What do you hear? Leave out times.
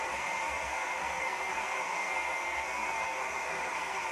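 Forced-air gas forge running: a steady rushing hiss from the burner and its electric blower, with a faint high whine.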